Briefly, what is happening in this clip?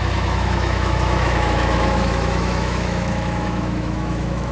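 John Deere 5310 tractor's three-cylinder diesel engine running steadily under load as it pulls a mounted plough through the soil.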